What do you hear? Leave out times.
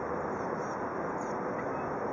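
Small birds chirping faintly and repeatedly over a steady outdoor background hiss.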